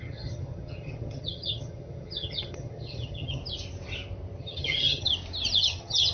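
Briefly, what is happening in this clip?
Newly hatched chicks peeping: rapid, high-pitched cheeps in flurries.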